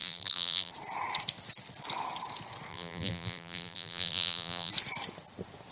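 Irregular crackling and rustling of a sealed trading card box and its plastic wrap being handled, with small clicks and taps.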